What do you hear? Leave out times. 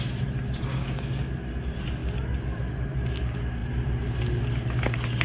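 Bench vise being cranked tight with a pipe over its handle to press a needle bearing into a rocker arm.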